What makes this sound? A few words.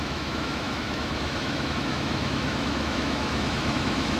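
train horn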